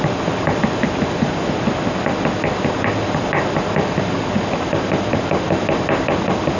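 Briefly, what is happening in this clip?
Ink brush tapped repeatedly onto a stiff shikishi board, dabbing on cherry-blossom petals.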